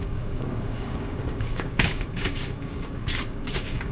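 A large deck of divination cards being shuffled by hand, faintly. From about two seconds in there is a run of short, papery swishes, two or three a second.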